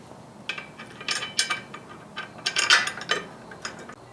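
Irregular sharp metallic clicks and clinks of hand tools against the bolts on the back of a rear wheel hub and brake assembly.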